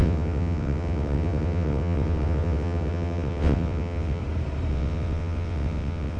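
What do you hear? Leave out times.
Heavy diesel truck engines running steadily while a dump truck tips its load of dirt.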